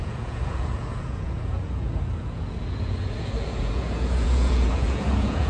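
Street ambience of road traffic: a steady low rumble that swells louder about four and a half seconds in, as a vehicle passes close.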